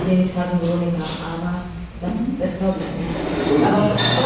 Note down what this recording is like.
Kinästhetics course, day 2, before morning lesson; the cellar souterrain room provides a peculiar reverb. "H2"